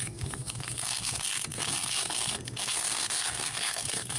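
Foil wrapper of a hockey card pack crinkling and tearing as it is ripped open by hand, a dense crackle that dies down just before the end.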